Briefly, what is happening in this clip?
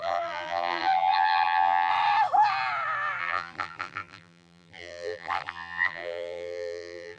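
A teenage boy screaming a series of long, loud, wordless yells.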